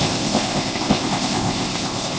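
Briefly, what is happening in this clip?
Small engine-driven maize sheller running steadily.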